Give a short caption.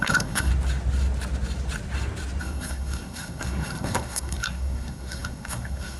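Scattered small metallic clicks and scrapes of a screwdriver and wires being handled at a refrigerator compressor's terminal box.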